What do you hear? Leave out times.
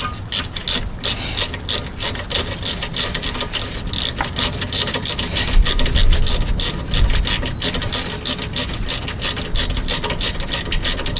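Ratchet wrench clicking in quick runs as the rear brake caliper bolts are tightened.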